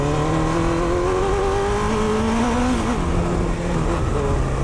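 Honda CB1000R's inline-four engine pulling hard under throttle, its pitch rising steadily, then dropping about three seconds in and carrying on at a lower, steadier note. Wind rumble on the microphone runs underneath.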